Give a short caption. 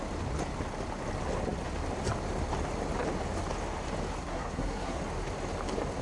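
Renault Duster driving slowly over a rough, rocky dirt track: a steady mix of engine, tyres on loose stone and wind on the microphone.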